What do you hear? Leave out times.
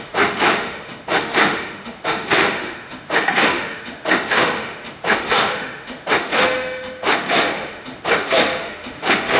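Heidelberg SORDZ two-colour offset printing press running.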